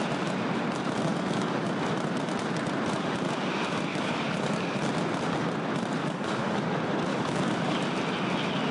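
Mascletà firecrackers going off in a dense, unbroken barrage, loud, the bangs too close together to count.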